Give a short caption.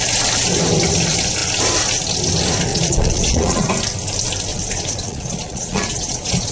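Malai koftas frying in ghee in a kadhai: a steady sizzle with fine crackling.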